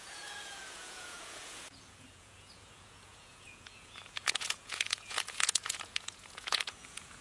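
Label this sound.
plastic packet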